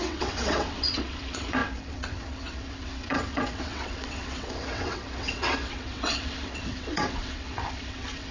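A utensil stirring cauliflower fried rice in a frying pan: scattered scrapes and sharp taps against the pan, about ten in all, over a faint sizzle.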